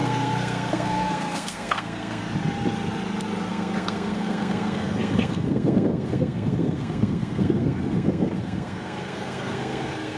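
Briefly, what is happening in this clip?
Small Honda Today 50cc four-stroke scooter engine running steadily.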